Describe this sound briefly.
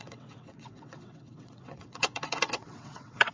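Small access cover being fitted back onto the underside skid plate of an ATV, with its bolts and tools handled: scattered clicks and knocks, some in quick clusters, over a faint steady low hum.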